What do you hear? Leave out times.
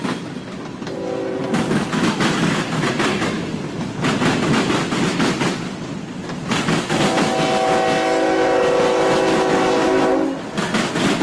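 Freight train cars (covered hoppers, tank cars and gondolas) rolling past, their wheels clacking rhythmically over the rail joints.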